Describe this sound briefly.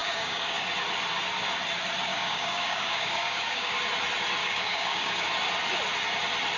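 Sawmill band saw cutting lengthwise through a debarked meranti log, a steady sawing noise as the log carriage runs along its rails.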